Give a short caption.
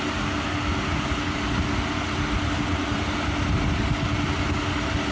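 Steady hum of an idling vehicle engine, with a constant low tone under a low rumble.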